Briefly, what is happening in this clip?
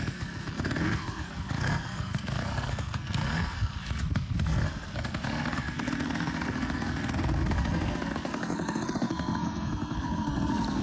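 A Beta Evo 2T trials bike's single-cylinder two-stroke engine runs at low revs and is blipped again and again in short sharp bursts, with a few longer revs as it is ridden over obstacles.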